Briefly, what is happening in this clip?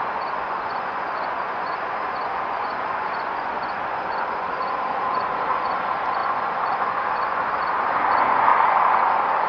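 Steady night-time outdoor hiss with a faint insect chorus, a cricket-like chirp repeating evenly in the background.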